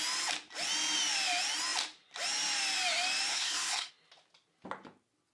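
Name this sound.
drill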